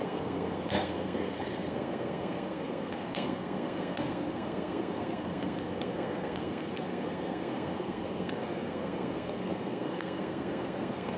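Five-pin brass CISA padlock being single-pin picked with a Peterson hook and tension wrench: a few sharp metallic clicks as the pick works the pins, the loudest about half a second in, then fainter scattered ticks over a steady low hiss.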